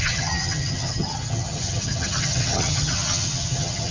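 Outdoor background ambience: a steady low rumble under a steady high hiss, with a few faint clicks.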